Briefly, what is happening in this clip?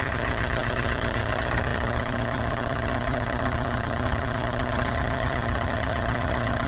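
Opel Vectra B's X20DTH 2.0 four-cylinder turbodiesel idling steadily.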